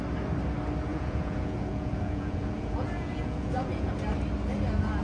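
MTR M-train electric multiple unit running, heard from inside the car: a steady low rumble of wheels on rail with a constant motor hum, and a few faint, brief high wheel-squeal tones in the second half.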